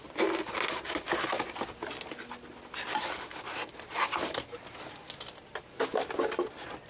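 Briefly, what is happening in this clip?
Cardboard box and packing being handled.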